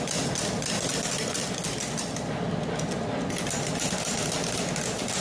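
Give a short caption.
A wire balloon whisk beaten fast against the sides of a bowl, a rapid run of light clicks and scrapes with a couple of short breaks. It is beating homemade mayonnaise without stopping, to keep the egg and olive-oil emulsion from breaking.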